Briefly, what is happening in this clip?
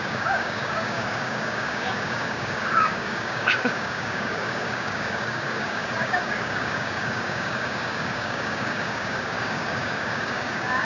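Steady rush of flowing water, with faint voices now and then.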